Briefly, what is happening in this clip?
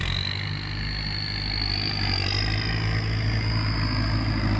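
Turbocharged Kubota tractor's diesel engine running, with a high whistle over the engine note. The whistle slowly falls in pitch.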